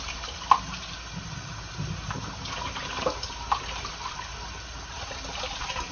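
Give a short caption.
Egg-topped dough with fried chicken sizzling under the closed glass lid of a red electric round grill: a steady hiss with scattered sharper pops and crackles.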